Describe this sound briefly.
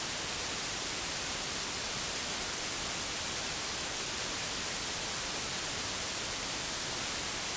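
Loud, steady static hiss, an even white-noise rush heaviest in the high end, filling the sound track with no voice or laughter audible through it.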